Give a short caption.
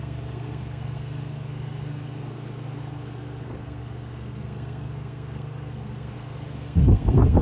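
Steady electric hum of a ventilation fan inside a submarine compartment, a low drone with a few even tones.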